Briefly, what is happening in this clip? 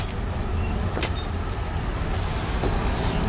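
A few sharp clicks from metal clip hangers as trousers on them are handled, over a steady low background rumble.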